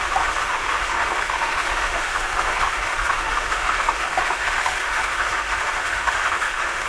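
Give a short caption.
Hot oil sizzling and bubbling steadily in a frying pan as battered oysters and tara sprouts deep-fry for tempura, with fine crackling.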